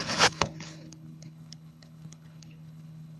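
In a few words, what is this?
phone handling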